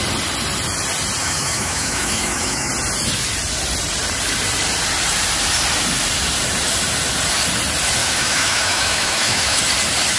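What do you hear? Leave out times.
Steady hiss of a water jet from a hose nozzle spraying through the aluminium fins of a window-type air conditioner's coil.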